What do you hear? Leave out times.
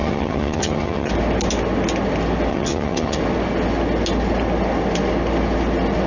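Plastic joints and parts of a Playmates Legendary Green Lion action figure clicking as they are worked during its transformation.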